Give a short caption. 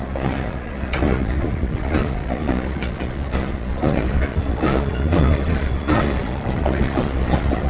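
Railcar wheels clacking and rattling over rail joints as a train rolls slowly, over a low rumble, with a few brief, faint wheel squeals.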